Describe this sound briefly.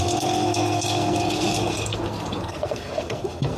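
A small rechargeable water pump running with a steady whir, water running into a mini sink.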